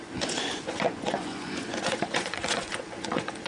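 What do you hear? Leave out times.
Irregular small plastic clicks, taps and knocks as the brush roll is fitted back into the Vax Air Cordless Lift vacuum's clear plastic floor head by hand, over a faint steady hum.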